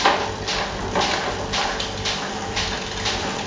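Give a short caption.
Road bike's Shimano 105 drivetrain being turned by hand during gear adjustment: a low pulsing hum with an irregular string of clicks and knocks from the chain and gear changes.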